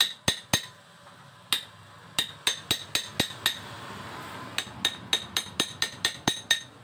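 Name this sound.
screwdriver chisel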